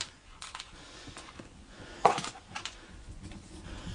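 A few light clicks and knocks, with a sharp one at the start and another about two seconds in, as a cat wearing a hard plastic cone collar moves about and steps toward a litter box.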